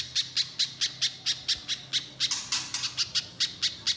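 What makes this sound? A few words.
spiderhunter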